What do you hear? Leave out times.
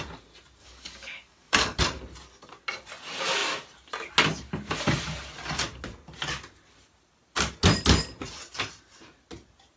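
Hands, a cutting tool and a wooden rolling pin working a clay slab on a wooden board: a run of irregular knocks and thumps on the board and table, with scraping and rustling in between.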